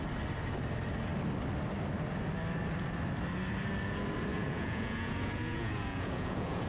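2000 Arctic Cat ZR600 snowmobile's 600cc two-stroke twin running under way through snow, its pitch rising and falling with the throttle around the middle, over a steady rush of wind and track noise.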